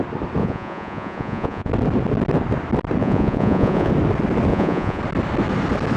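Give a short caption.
Wind buffeting the microphone over road traffic going by.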